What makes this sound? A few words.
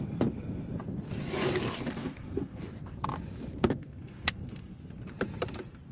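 cordless drill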